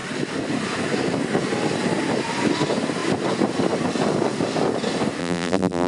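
Paris Métro train pulling out of a station and gathering speed into the tunnel, heard from inside the car as a steady running rumble and rattle with a faint rising whine partway through.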